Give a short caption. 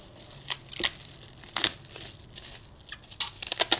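Bubble wrap and plastic film packaging being cut, torn and peeled open by hand, crinkling.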